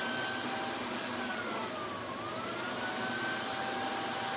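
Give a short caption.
A high-pitched electric motor whine that spins up, holds with a brief dip, and winds down.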